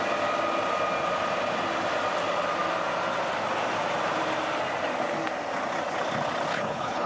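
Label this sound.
truck engine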